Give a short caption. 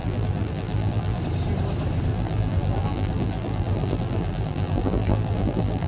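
Fishing boat's engine running with a steady low drone, with a few faint knocks of gear on deck.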